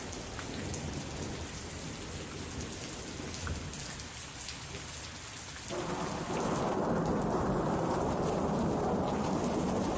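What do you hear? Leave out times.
Steady rain falling, with two long rolls of thunder.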